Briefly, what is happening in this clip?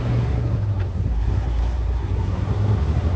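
Semi truck engine running steadily at highway cruising speed with road noise, heard from inside the cab.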